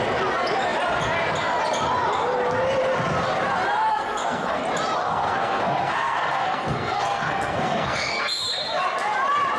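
Live basketball game in a gym: the ball dribbling on a hardwood floor, sneakers squeaking and spectators' voices throughout. A short, shrill referee's whistle about eight and a half seconds in stops play.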